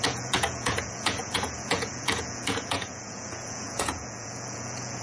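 Computer keyboard keys clicking as a terminal command is typed: about a dozen quick keystrokes over the first three seconds, then one more keystroke about a second later.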